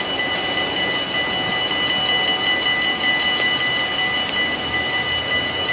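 Warning bells of a Dutch automatic half-barrier level crossing ringing in a fast, even, repeating pattern, which means the crossing is still closed.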